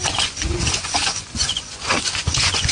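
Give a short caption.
Footsteps wading through shallow water and mud among rice plants: irregular splashes and squelches.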